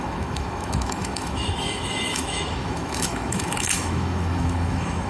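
Hand-work of taping an earphone cable: scattered small clicks and rustles, a brief rasp about one and a half seconds in, and one sharp click about three and a half seconds in.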